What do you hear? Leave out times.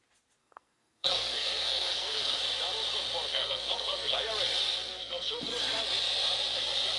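Casio SY-4000 handheld TV's small speaker playing a broadcast soundtrack buried in loud, steady static hiss: reception is weak.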